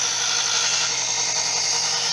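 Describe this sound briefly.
Secura two-stage electric knife sharpener running, with a steel kitchen knife drawn through its sharpening slot. The blade grinds against the spinning abrasive wheels in a steady, continuous hiss over the motor's hum.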